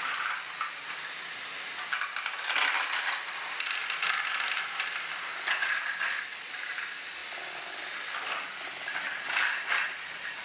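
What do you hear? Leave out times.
LEGO Great Ball Contraption modules and a motorised Akiyuki Type 2 train running together. Small electric motors and plastic gears whir steadily.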